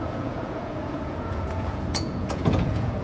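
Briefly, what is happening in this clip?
Landing doors of a 1992 Stricker hydraulic elevator opening as the car arrives, over a steady hum.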